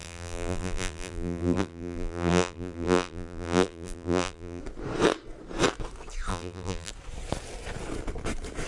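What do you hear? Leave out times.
Close-miked biting and chewing of powdery frozen ice.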